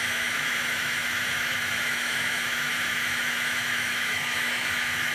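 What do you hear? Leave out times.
Electric heat gun running steadily: a constant rush of blown air with a steady hum beneath it, heating clear heat-shrink tubing around a battery pack.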